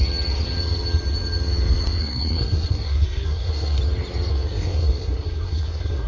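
Two TasRail TR class diesel locomotives approaching at the head of a log train, their engines giving a steady low rumble. A faint, steady high tone sits above it.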